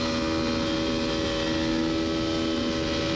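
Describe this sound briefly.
Supermoto motorcycle engine held at a steady high rpm through a long wheelie, its pitch hardly changing, with heavy wind rushing over the bike-mounted microphone.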